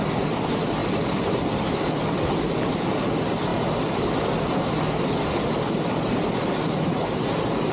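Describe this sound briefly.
Lake passenger ship under way: a steady engine hum under a constant rush of water along the bow and wind.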